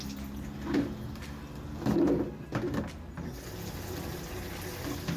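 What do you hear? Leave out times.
A kitchen tap runs steadily into the sink while chilies are rinsed.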